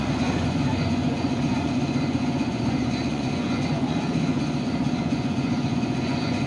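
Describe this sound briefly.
A machine running steadily in the background, an even mechanical drone that does not change.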